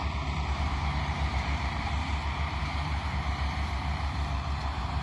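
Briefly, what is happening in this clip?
Belarus 510 tractors' diesel engines running hard, pulling a heavily loaded sugarcane trailer. It is a steady, low, fast-pulsing engine note with no let-up.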